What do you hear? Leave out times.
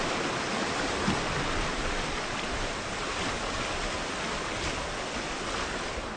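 Whitewater rapids rushing and splashing around an inflatable kayak, with some wind on the microphone.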